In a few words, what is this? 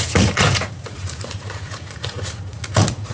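plastic wrapper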